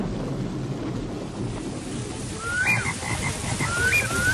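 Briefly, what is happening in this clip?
Steady rain-like noise with a low rumble.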